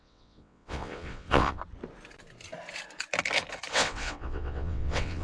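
Keys jangling and clicking, then a truck engine starting about four seconds in and running with a low, steady rumble.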